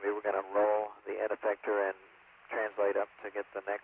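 A man's voice speaking over the Space Shuttle air-to-ground radio link, sounding thin and narrow like a radio transmission.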